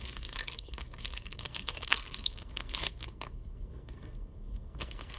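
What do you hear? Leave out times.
Foil wrapper of a trading-card pack crinkling and tearing as it is ripped open and handled, in irregular rustling bursts with small clicks.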